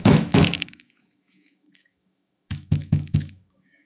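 A quick run of about five knocks on something hard, then, near the end, a second run of four or five more.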